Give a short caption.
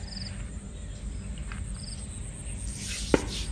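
Insects chirping.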